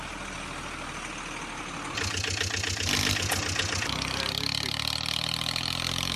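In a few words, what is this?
engine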